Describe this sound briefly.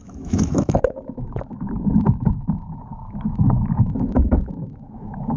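Water sloshing, gurgling and splashing around a kayak as it tips over onto its side and goes under, the water washing over the deck right by the microphone.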